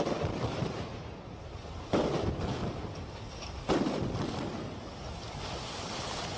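Controlled demolition implosion of high-rise towers: three sharp blasts about two seconds apart, one per tower, each followed by the long rumble of collapsing concrete.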